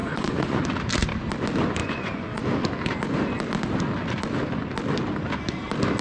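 Fireworks display: sharp bangs going off in quick, irregular succession, often several a second.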